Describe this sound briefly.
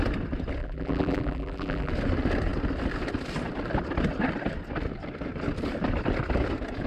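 Mountain bike riding down a dirt trail: tyres running over the ground and the bike rattling and knocking over bumps in a constant rapid clatter.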